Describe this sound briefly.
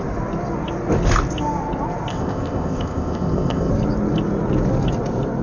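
Car driving on the highway: steady road and engine rumble.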